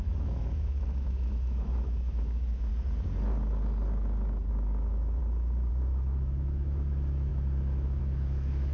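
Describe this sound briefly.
Motorbike engine running at low road speed under a heavy rumble of wind on the microphone, its pitch stepping up and down several times with the throttle.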